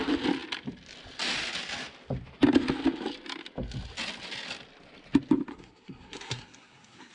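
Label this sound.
feed pouring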